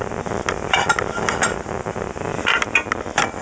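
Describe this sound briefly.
Small metal parts clicking and clinking as lamp sockets on a metal bracket are handled and fitted to a clock movement.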